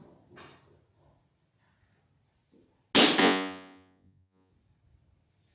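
A large porcelain floor tile is slid and pressed into a bed of fresh mortar, with brief scraping sounds near the start. A single loud, sharp knock comes a little past halfway and dies away within about half a second.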